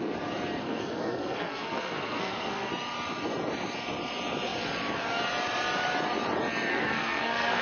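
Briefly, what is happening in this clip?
Thunder Tiger Raptor 90 radio-controlled helicopter in flight, its glow-fuel (nitro) engine and rotor whining without a break, the pitch sliding up and down again and again as it manoeuvres and passes by.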